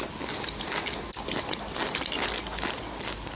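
Close-miked chewing of a bite of food: irregular small mouth clicks, one louder about a second in.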